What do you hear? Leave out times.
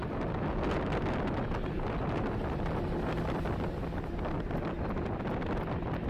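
Steady road and wind noise inside a moving car at highway speed, with a low engine hum underneath.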